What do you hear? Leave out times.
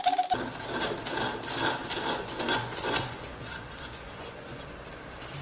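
A hand file rasping on the ash-wood handle of a butcher cleaver.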